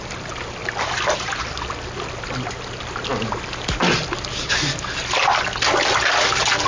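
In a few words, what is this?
water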